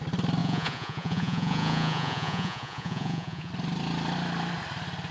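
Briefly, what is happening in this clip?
ATV engine revving high.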